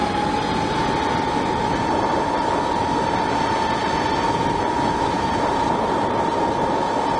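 FPV quadcopter's electric motors and propellers whining at a near-steady pitch, rising slightly about half a second in, over a loud rush of prop wash and wind, picked up by the drone's onboard camera.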